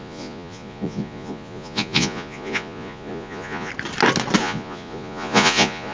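Scattered small clicks, knocks and rustles of a plastic two-pin plug and its wire being handled and fitted together, with the loudest knock about three and a half seconds in.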